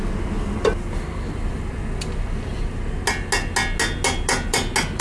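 A metal spoon tapping quickly on a stainless-steel pan, about nine sharp, ringing, evenly spaced taps, roughly four a second, in the second half. Under it runs the steady low hum of a commercial kitchen range.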